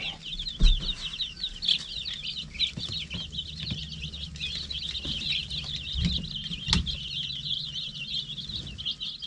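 A brooder full of baby chicks peeping continuously, dozens of short high chirps overlapping. A low thump comes about half a second in and a sharp click about six and a half seconds in.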